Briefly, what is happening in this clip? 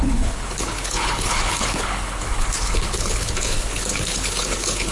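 Wire balloon whisk beating softened butter and powdered sugar by hand in a stainless-steel bowl: a steady wet swishing, with rapid light clicks of the wires against the metal.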